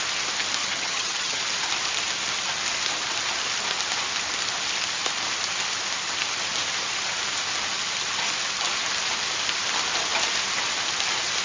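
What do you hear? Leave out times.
Steady rain falling on pine boughs.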